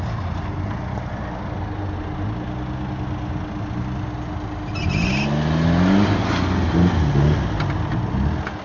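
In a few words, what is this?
car engine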